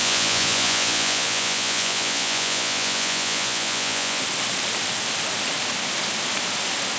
wind through aspens leafy1
recorded with Sony PCM-D50, Tascam DAP1 DAT with AT835 stereo mic, or Zoom H2